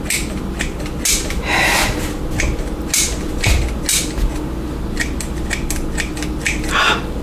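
Poultry shears snipping through a doll's hair: a handful of sharp, irregularly spaced snips, with softer rustling of the hair between cuts.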